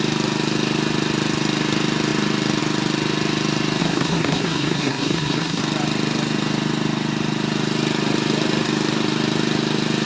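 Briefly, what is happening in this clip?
An engine running steadily at a constant speed, an even hum that neither rises nor falls.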